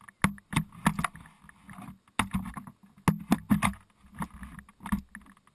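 Irregular knocks, bumps and scuffs close to the microphone, the handling noise of a camera being moved and rubbed against.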